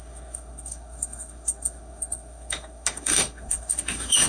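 A few short sharp clicks and knocks, the loudest near the end, over a faint steady low hum.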